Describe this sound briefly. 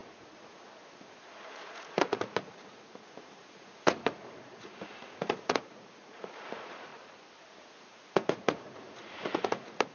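Aerial firework shells bursting.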